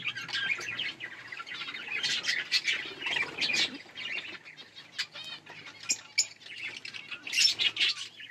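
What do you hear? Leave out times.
A flock of budgerigars chirping and chattering without a break, the warble dotted with many short, sharp calls and squawks.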